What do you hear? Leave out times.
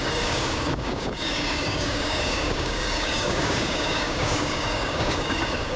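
Intermodal freight train of double-stack container and trailer cars rolling past: a steady, loud rumble of steel wheels on rail, with short high squeals and the odd sharp clank.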